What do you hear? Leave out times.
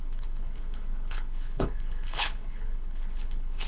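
Foil trading-card pack wrappers crinkling and rustling in short scattered bursts as the packs are opened and handled.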